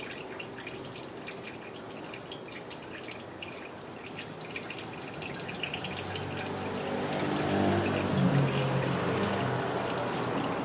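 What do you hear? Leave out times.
Automatic transmission fluid draining from a Mercedes 722.6 gearbox's oil pan in a thin stream, trickling and dripping into a catch pan with rapid small ticks.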